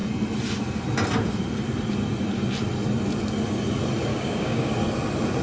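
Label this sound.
gas burner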